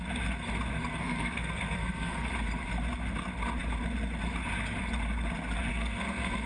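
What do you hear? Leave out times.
Nissan VQ35 3.5-litre V6 of a Chenowth off-road racing buggy running hard at race pace, heard onboard, with a steady, loud mix of engine and wind noise.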